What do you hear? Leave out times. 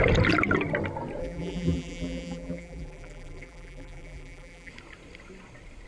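Scuba diver breathing through a regulator.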